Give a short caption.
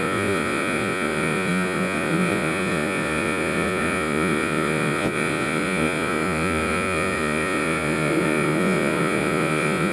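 A steady mechanical drone with faint, even whining tones above it, unchanging throughout, typical of small motors running.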